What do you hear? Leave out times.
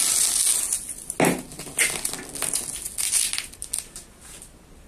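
Sodium metal reacting violently with hot water.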